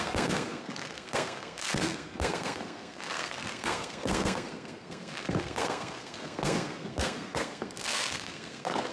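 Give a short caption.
Triplex YHW901 firework firing shot after shot.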